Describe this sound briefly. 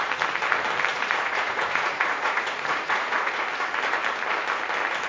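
A brief hush.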